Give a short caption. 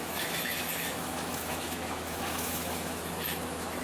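Steady low hum and rumble inside a Hiroshima Electric Railway 800-series tram, heard binaurally, with no speeding up or slowing down.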